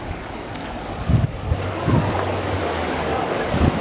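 Wind buffeting the microphone in a dense, steady rush that grows louder about a second in, with a few low thumps of handling.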